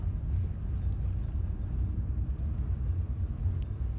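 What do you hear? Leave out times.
Steady low rumble of a RIB boat running fast, its engine and the wind buffeting the action camera's microphone.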